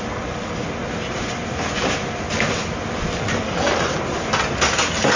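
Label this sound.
kitchenware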